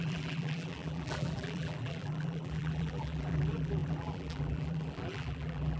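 A steady low mechanical hum with rumble beneath it, like an engine running nearby, fading out near the end.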